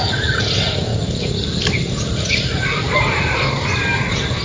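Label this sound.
bird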